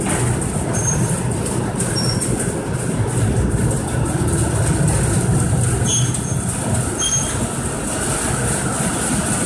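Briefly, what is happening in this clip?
Humphries belt manlift running: a continuous mechanical rumble and clatter as the belt and steps travel up the shaft, with brief high squeaks and a few clicks scattered throughout.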